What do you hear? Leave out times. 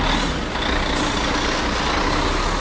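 Volvo FH tractor unit's diesel engine running as the truck pulls away and drives past, with a steady dense noise.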